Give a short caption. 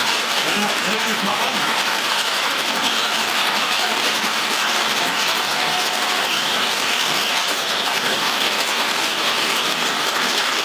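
Old three-phase electric machine with a gearbox running with a loud, steady whir, its speed adjuster being turned by hand while it runs.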